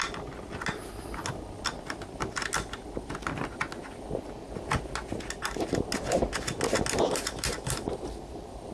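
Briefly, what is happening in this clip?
Small plastic and metal clicks and taps from handling a display mount and driving small screws with a precision screwdriver.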